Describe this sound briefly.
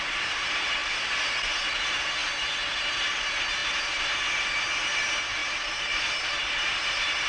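Sawmill circular saw running with a steady whine as logs are fed through it and cut into railway sleepers.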